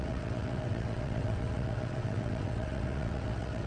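The 6.6-litre Duramax V8 turbodiesel of a 2011 GMC Sierra 2500 HD idling steadily, with a constant whine over the low engine note.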